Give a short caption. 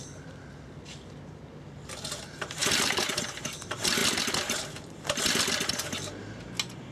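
Briggs & Stratton 60102 2 hp single-cylinder engine being pull-started over and over, about a dozen quick recoil-starter pulls in runs with short pauses between. The engine turns over on each pull but does not start.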